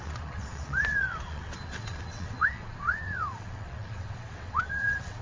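A series of about five clear whistled notes, each a short rising slur or a rise-and-fall, spaced unevenly over several seconds, over a steady low rumble.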